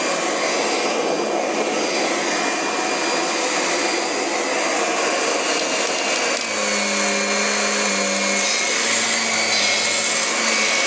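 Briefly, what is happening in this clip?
Kirby G5 upright vacuum cleaner running on carpet: a steady rush of airflow from its motor and large fan.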